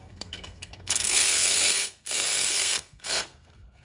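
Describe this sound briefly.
Hand ratchet tightening bolts: several short runs of rapid ratchet clicking.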